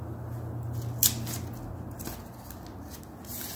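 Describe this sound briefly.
Hands handling multimeter test leads and a flat lithium pouch battery cell: light rustling and a few sharp clicks.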